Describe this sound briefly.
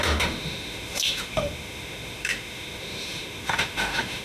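Eggs being cracked into a nonstick frying pan: separate sharp taps and knocks of shell and hands against the pan and countertop, spread out with short gaps between them.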